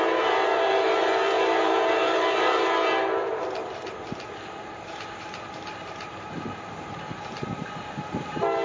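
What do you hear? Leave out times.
Freight train with a lead GE Evolution-series locomotive sounding its multi-note air horn.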